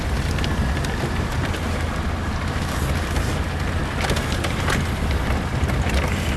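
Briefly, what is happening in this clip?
Steady low road rumble inside a car driving over a broken, potholed asphalt road, with scattered knocks and rattles from the bumps.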